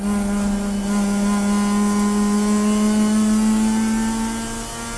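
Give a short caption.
Rotary-engined race car heard from inside the cabin, running at full throttle.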